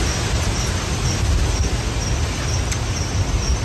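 Night insects chirping, a faint high chirp repeating about twice a second, over a steady low rumble.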